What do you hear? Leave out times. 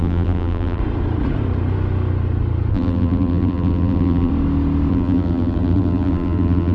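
Fantic Caballero 500's single-cylinder engine running as the motorcycle is ridden along the road.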